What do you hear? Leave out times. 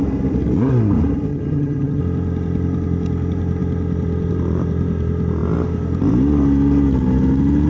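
Yamaha XJ6 inline-four motorcycle engine running while riding.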